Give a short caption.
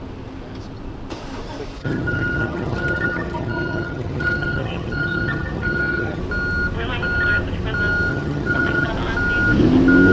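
A police van's engine running while its reversing alarm beeps steadily as the van backs out.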